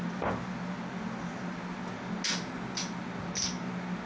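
Casino chips clicking as they are set down on a craps layout: a handful of separate sharp clicks over a steady low hum.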